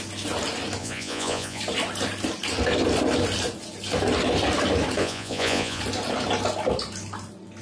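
Kitchen tap running into a sink with splashing as hands are washed under the stream. The water stops near the end.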